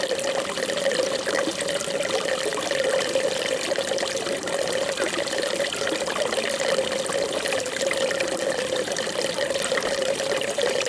대한민국 서울특별시 서초구 서초동 141-5 - Daesung Buddhist Temple
Daesung Buddhist Temple, a fountain.
대성사, 약수터